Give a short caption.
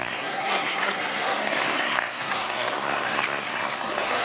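Radio-control helicopter flying 3D aerobatics: the whine of its rotor and motor rises and falls in pitch as it swoops, flips and passes back and forth.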